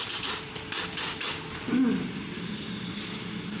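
Handling noise of a small plastic red-dot finderscope held in the hand: a quick run of small clicks and rattles at the start, a few more about a second in and near the end, with a brief low voice sound about halfway.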